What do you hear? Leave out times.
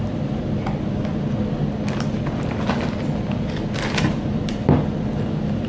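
Rustling of a plastic zip-top bag and soft clicks of sticky cottonwood buds dropping into a glass mason jar as they are packed in by hand.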